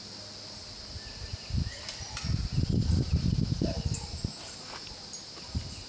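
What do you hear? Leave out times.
Steady, high-pitched drone of an insect chorus.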